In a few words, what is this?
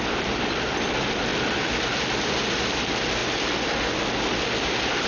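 iced trees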